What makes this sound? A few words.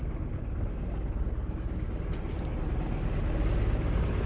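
boat engine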